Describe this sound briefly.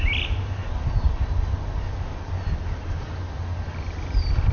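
Songbirds singing in the open.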